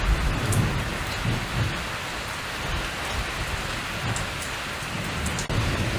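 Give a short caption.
Thunderstorm: steady rain falling, with low thunder rolling again and again.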